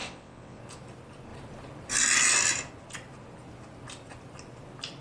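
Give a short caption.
Close-up eating sounds: chow mein noodles being chewed and a fork scraping and twirling in the food tray, with several short, noisy bursts.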